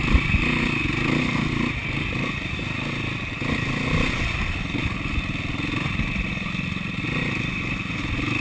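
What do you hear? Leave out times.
SWM 300RS four-stroke single-cylinder enduro motorcycle running at low trail speed, the throttle rising and falling, with the bike rattling over rough ground.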